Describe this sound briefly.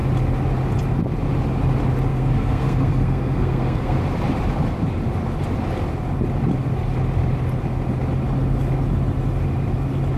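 Car engine and tyre noise heard from inside the cabin: a steady low engine hum over road rumble.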